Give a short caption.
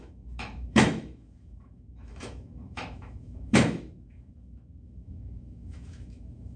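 Chiropractic drop table's pelvic drop piece snapping down under the chiropractor's thrusts during a pelvic adjustment.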